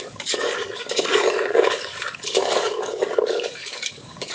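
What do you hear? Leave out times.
Crabs being stirred in a metal cooking pot.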